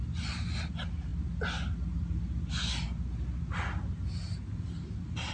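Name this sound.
breathing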